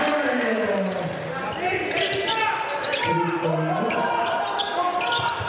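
A basketball being dribbled on a hardwood court, under a steady din of crowd voices in the arena.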